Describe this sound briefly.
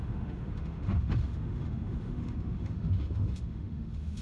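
Steady low rumble of a car driving, heard from inside the cabin.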